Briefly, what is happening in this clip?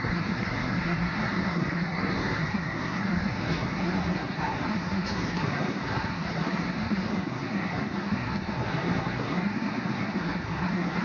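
Steady cabin drone of a Boeing 767-300ER holding for takeoff, its General Electric CF6 engines at idle.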